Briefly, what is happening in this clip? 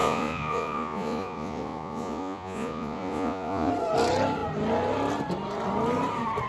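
A car spinning its tires in a smoky burnout.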